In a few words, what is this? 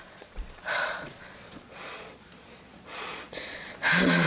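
human voice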